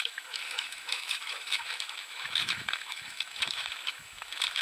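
Footsteps crunching and brushing through dry weeds and patchy snow, with many irregular crackles of stems against clothing and one heavier thump about two and a half seconds in.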